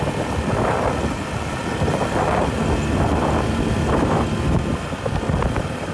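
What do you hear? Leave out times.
Can-Am ATV engine running at a steady cruise along a gravel road, with tyre rumble and wind buffeting the microphone.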